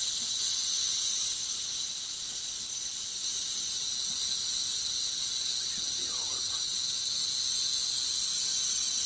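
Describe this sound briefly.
Eastern diamondback rattlesnake rattling its tail: a loud, steady, high dry buzz that goes on without a break.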